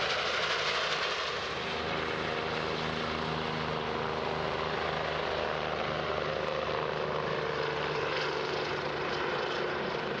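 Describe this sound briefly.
Airbus H145 helicopter's turbines and rotor running steadily as it lifts off and climbs away, with some tones sliding down in pitch.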